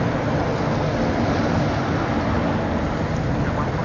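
Boeing 747's four jet engines at takeoff power, a steady broad roar as the aircraft climbs away.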